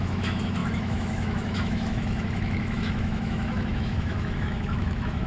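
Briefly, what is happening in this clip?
Boat engine running at low speed with a steady low rumble.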